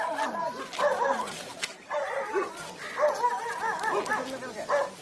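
Dogs barking and yelping in quick, overlapping yaps, with a brief lull about one and a half seconds in; voices are mixed in.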